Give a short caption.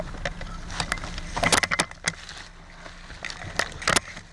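Airsoft rifle firing. Scattered single shots and clicks come first.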